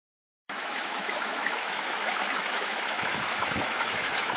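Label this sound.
stream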